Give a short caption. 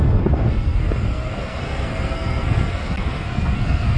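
Wind buffeting the microphone over the low rumble of a car driving along a road.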